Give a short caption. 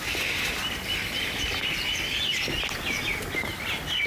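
Small birds chirping over and over in short calls, with a few sharp clicks.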